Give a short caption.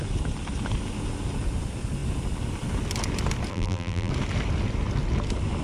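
Wind buffeting the microphone of a camera riding on a mountain bike, with dense low rumble and hiss from the moving bike.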